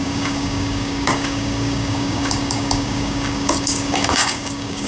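Small sharp clicks and taps of tiny chrome-plated screws being fitted into a camera's metal top cover: one click about a second in, a few faint ticks, then a quick cluster of louder clicks near the end. A steady faint hum runs underneath.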